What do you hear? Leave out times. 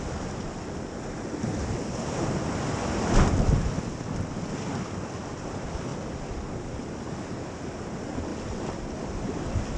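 Rushing river water of a rapid around an inflatable raft, with wind buffeting the microphone.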